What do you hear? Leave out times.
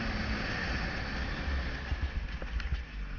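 Motocross bike's engine revving hard and repeatedly dropping back as the rider accelerates, shifts and rolls off on a dirt track, the pitch climbing in several long runs. Heavy wind rumble on the bike-mounted microphone underneath.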